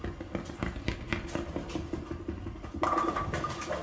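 Bowling alley sounds: a continuous low rumble of balls rolling on the lanes under a dense clatter of pins being knocked, which grows louder about three seconds in.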